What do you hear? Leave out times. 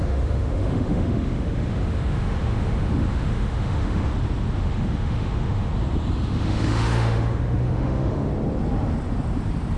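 Steady tyre and wind noise of a car driving on a mountain road.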